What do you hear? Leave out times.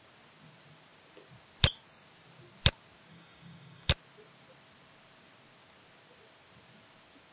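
Four sharp computer mouse clicks at uneven intervals.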